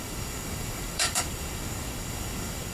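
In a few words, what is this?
push button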